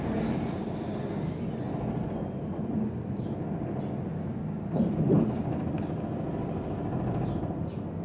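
Cliff railway funicular car running on its rails into the station, a steady rumble with a louder knock or clatter about five seconds in.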